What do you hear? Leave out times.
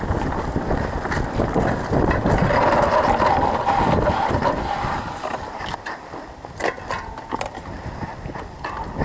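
Mountain bike ridden over a dirt trail: tyres running over dirt and fallen leaves, with the bike rattling in frequent sharp clicks over bumps.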